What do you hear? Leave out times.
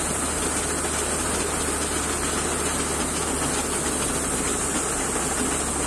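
Heavy diesel engine of harvest machinery running steadily at a constant speed, with a steady high-pitched hiss or whine above it.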